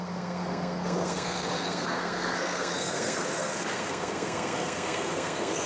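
Reid surface grinder running with its wheel on a hardened steel plate. About half a second in, a steady hiss of the combined air-and-coolant mist comes on. Near the end, sparks at the wheel show it is cutting.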